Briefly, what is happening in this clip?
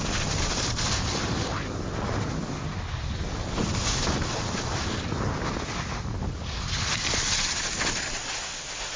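Skiing downhill.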